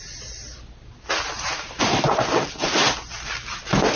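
Rustling from fabric zip pouches being handled, in a few short bursts.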